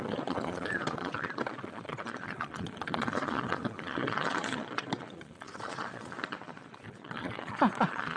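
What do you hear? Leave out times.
Mountain bike riding over a rough, rocky trail: continuous clattering and rattling of tyres and bike over stones, with a few short falling squeals.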